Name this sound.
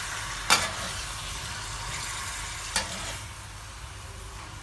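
stir-frying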